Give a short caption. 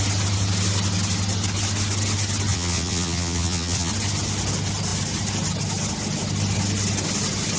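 Automatic soldering line with vibratory bowl feeders running: a steady, even machine hum with a strong low tone and a high hiss.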